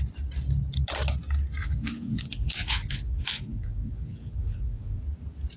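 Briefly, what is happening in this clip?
Irregular crunching and crackling, as of dry leaf litter and twigs being trodden or pushed through, thicker early on and sparser later, over a steady high insect drone.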